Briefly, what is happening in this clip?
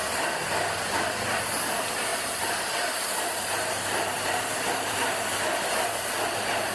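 Paint sprayer spraying steadily, a loud even hiss over a faint low hum.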